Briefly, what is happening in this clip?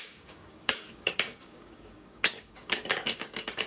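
Hand hammer striking a leaf-spring steel blade on a steel post anvil.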